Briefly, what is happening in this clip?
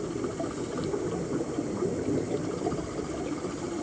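Underwater sound of scuba divers' exhaled air bubbling steadily from their regulators, with scattered small clicks and crackles.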